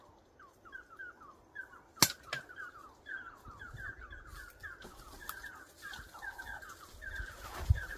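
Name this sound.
birds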